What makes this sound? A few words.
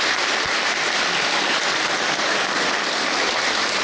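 applause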